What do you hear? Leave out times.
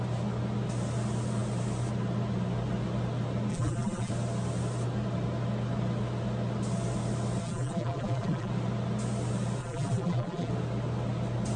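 Gravity-feed air spray gun hissing in bursts as the trigger is pulled, laying waterborne wood stain onto a cabinet door in a single pass: several short bursts.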